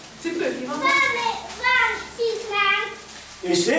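Young children's voices, talking and calling out in short phrases.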